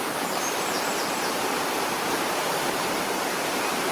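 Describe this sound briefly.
Rocky river rapids: water rushing and splashing over boulders in a steady, full roar of white noise.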